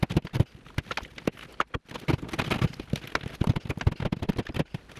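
Dense, irregular crackling and snapping as water-damaged ceiling drywall is broken away by hand at the edge of the hole.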